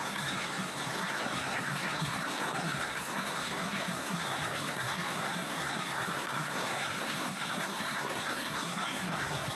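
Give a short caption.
A stream running steadily: a constant, even rush of flowing water.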